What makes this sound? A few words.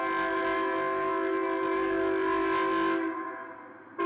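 train horn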